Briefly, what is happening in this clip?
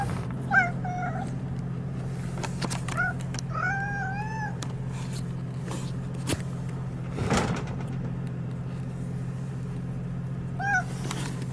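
Orange-and-white cat meowing in a series of short calls, about seven in all.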